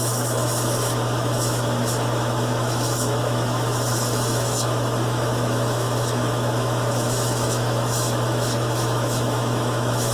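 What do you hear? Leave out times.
Steady low hum throughout.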